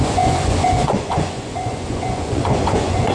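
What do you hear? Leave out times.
JNR Class 485 'Irodori' electric train passing close by as it pulls away from the station, its wheels clattering over rail joints and points before it fades into the distance.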